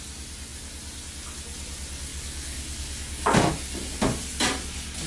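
Kitchen noise: a steady hiss over a low hum, slowly growing louder, with three sharp clanks about three and a half to four and a half seconds in.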